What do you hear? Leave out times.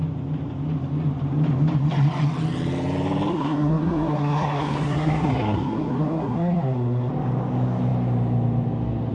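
Race car engines running on a street, loud and close.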